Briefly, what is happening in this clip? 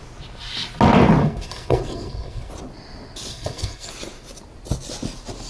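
Cardboard and foam packing of a large TV carton being handled: scattered scraping and rustling.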